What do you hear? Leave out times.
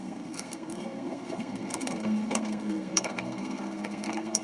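Scattered light clicks and rattles of a car headlight unit being pressed into its bowl and its retaining screws turned with a screwdriver, over a steady low hum that wavers slightly in pitch.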